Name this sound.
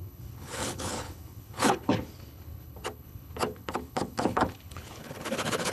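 handsaw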